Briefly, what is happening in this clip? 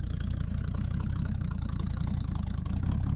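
A Chevy K1500 pickup's engine revving hard.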